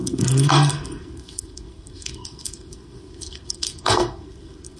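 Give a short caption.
Costume jewelry being handled: a few scattered light clicks and clinks.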